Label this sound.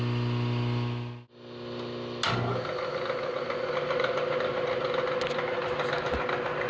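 milling machine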